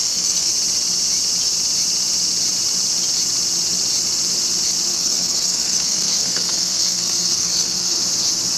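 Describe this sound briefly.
Kaempfer cicadas (niinii-zemi) buzzing in a steady, high-pitched drone.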